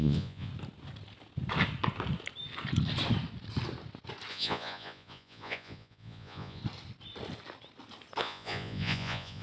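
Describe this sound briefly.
Indistinct voices of a group of students talking, coming and going in loud patches.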